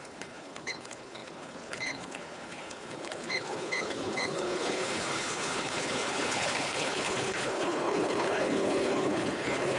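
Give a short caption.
Tactile push-button switch on a keyboard circuit board clicking as it is pressed, with about five short beeps from a multimeter's continuity tester as the cleaned contact closes.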